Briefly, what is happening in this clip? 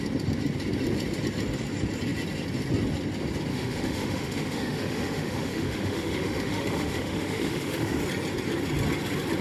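Kubota DC-105X rice combine harvester running steadily while cutting and threshing rice, with a loud, even engine-and-machinery noise.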